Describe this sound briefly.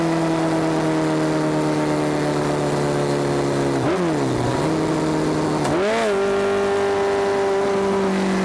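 Honda CBR1100XX Super Blackbird's inline-four running through Takkoni mufflers with straight pipes, heard from under the seat while riding. The engine note rises and falls with the throttle.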